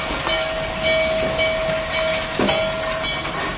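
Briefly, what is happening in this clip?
Norfolk and Western 611 steam locomotive moving slowly, hissing steam over a steady thin whine.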